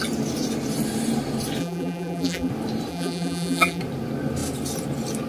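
Hands picking fried tofu and fresh leafy greens from a stone mortar of sambal, with faint crackles and rustles over a steady low hum. A short clink about three and a half seconds in.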